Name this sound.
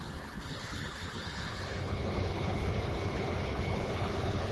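airplane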